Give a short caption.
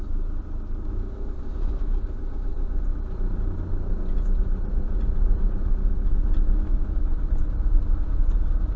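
A van's engine running, with road noise heard from inside the cab as it drives off slowly.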